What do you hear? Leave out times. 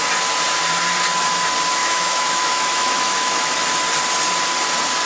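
Canister vacuum cleaner running steadily: a rush of air with a high motor whine that holds one pitch.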